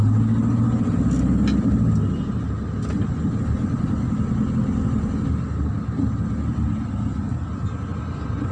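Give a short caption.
Minibus engine and road noise heard from inside the passenger cabin: a continuous low rumble.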